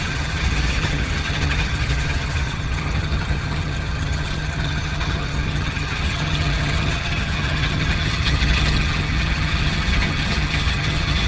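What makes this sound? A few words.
ultralight aircraft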